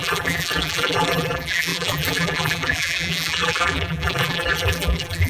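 Tap water running into a stainless steel sink and splashing over a bundle of bamboo skewers being rubbed clean under the stream.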